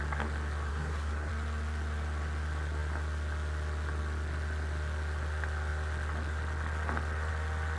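Sea-Doo XP jet ski's Rotax 787 two-stroke twin running at a steady throttle while underway. It makes a constant low drone that holds one pitch throughout.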